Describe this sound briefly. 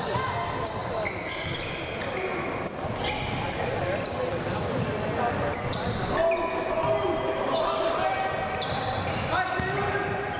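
Live basketball play in a large gym: a basketball dribbled on a hardwood court, sneakers squeaking in short high chirps, and people's voices calling out around the court.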